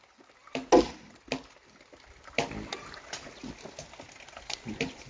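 Wood being struck and split: a few sharp wooden knocks in the first second and a half, then lighter scattered cracking and clicking.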